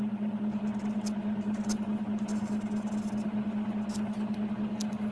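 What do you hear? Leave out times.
A steady low hum throughout.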